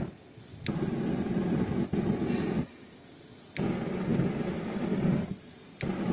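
Aerosol spray lit into a jet of flame, rumbling in about four bursts of one to two seconds each, with short quiet gaps between. A sharp click starts each burst.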